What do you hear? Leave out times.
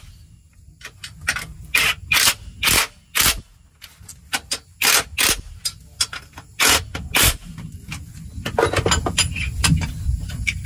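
Metal tools striking metal: sharp knocks in quick runs of three to six, with short pauses between, over a low rumble.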